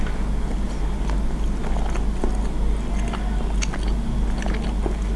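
Close-miked wet chewing and small mouth clicks of someone eating Samyang carbonara ramen noodles, over a low steady hum. A metal fork clinks against the plate about three and a half seconds in.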